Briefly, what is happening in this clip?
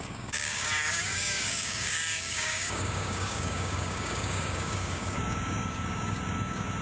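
Power-tool and motor noise across quick cuts.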